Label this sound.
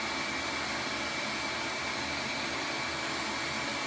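electric motor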